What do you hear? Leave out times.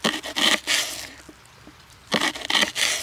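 Knife slicing through a raw onion.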